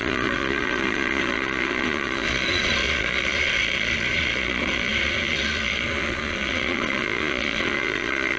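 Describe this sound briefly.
Yamaha Grizzly 700 ATV's single-cylinder four-stroke engine running through an HMF aftermarket exhaust, heard from on board while riding.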